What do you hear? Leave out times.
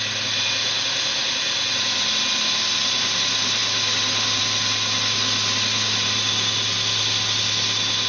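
Belt grinder grinding a piece of angle-iron steel, a steady hiss over the motor hum.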